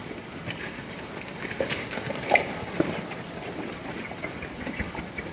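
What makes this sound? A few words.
zebra hooves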